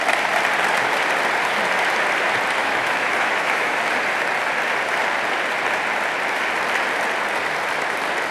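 Audience applauding steadily after a speech, fading out near the end.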